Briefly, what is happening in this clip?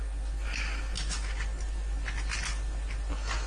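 Computer keyboard being typed on: short, irregular key clicks in bursts, over a steady low hum.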